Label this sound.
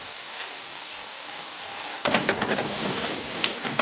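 skateboard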